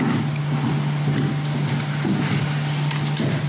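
A steady low hum, with faint scattered knocks and rustles over it.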